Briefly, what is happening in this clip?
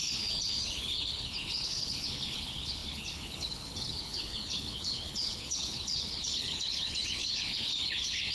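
A dense chorus of small birds chirping.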